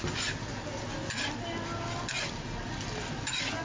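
Hotteok sizzling as they fry in oil on a griddle. Short metal scrapes on the griddle come about once a second, four times in all.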